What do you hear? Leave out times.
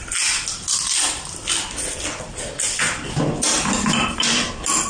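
Close-up eating sounds: crisp crunching and chewing of lettuce wrapped around a steamed scallop, in many short crackly bites, with light clinks of a metal spoon against the glass sauce bowl and the scallop shells.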